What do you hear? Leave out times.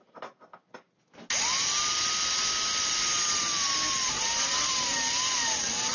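Angle grinder with a thin cut-off disc cutting through steel plate, in several loud stretches. Its motor whine dips and wavers as the disc bites.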